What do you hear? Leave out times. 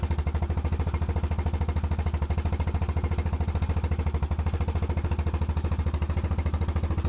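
Yamaha Rhino UTV's single-cylinder engine running steadily, loud and close.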